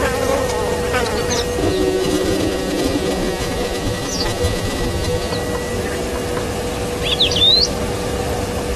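Waterhole bush ambience: insects buzzing over a steady faint hum. A flying insect buzzes close by for about a second and a half, starting about one and a half seconds in. Short high bird chirps come and go, the loudest a quick run of rising chirps near the end.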